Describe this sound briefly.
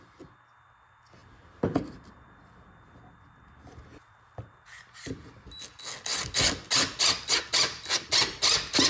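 One-handed bar clamp being tightened onto pine leg pieces by rapid trigger squeezes.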